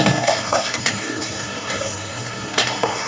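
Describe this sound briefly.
Steel ladle clinking against the side of an aluminium pressure cooker while mutton and spinach are stirred.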